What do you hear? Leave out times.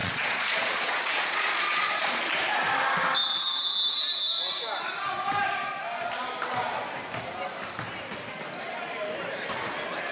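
A basketball bouncing on a hardwood gym floor amid indistinct crowd and player voices, all echoing in a large hall.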